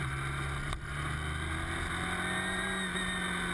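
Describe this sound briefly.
Sport motorcycle engine running under way, its pitch wavering slowly up and down.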